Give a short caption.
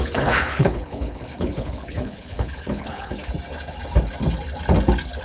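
Dirty water from a grease-clogged kitchen sink drain pouring and splashing into a bucket under the sink, with knocks and clunks of pipes and bucket being handled.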